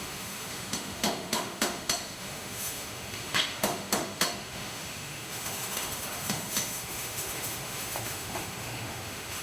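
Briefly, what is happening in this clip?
Sharp metallic clicks and knocks, single ones and quick runs of four or five, as steel glazing strips are handled and fitted over the glass of a steel window frame, over a steady background hiss.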